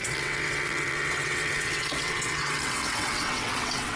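Small cordless electric dispenser pump clicking on at a button press, then running steadily with a whir as it pumps liquid through its tubing and pours it into a glass with ice.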